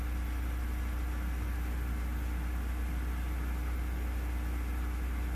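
Steady low hum with an even hiss of background noise. Nothing starts, stops or changes.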